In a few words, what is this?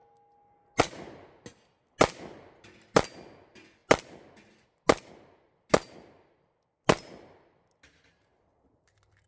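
pistol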